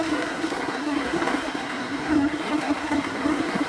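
Nama J2 cold-press juicer running: a steady motor hum as its auger slowly presses cucumbers and cabbage.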